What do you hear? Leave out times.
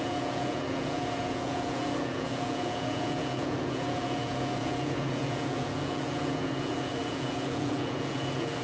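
Wide-format sublimation inkjet printer running a print job.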